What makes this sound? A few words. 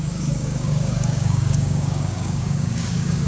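hum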